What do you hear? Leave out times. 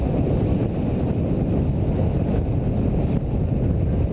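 Loud, steady rumble of airflow buffeting the glider-mounted camera's microphone as a hang glider circles in a thermal.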